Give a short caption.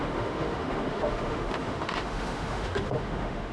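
Rain drumming steadily on a van's roof, with scattered clicks and knocks as plastic food containers, a cup and a small folding camping gas stove are handled and set down on a wooden tabletop.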